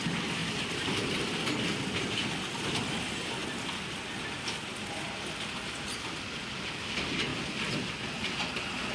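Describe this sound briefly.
Steady, fairly loud mix of heavy diesel vehicle and machinery noise with road traffic, with no single event standing out.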